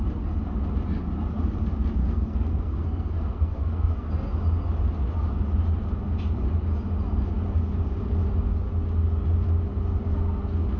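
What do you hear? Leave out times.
Cabin noise of TEC light-rail tram 7416 running along street track: a steady low rumble from the running gear.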